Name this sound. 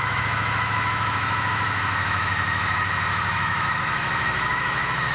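motorcycle engine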